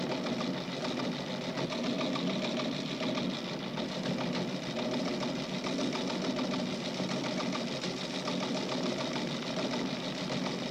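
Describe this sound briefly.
Teleprinter clattering rapidly and steadily.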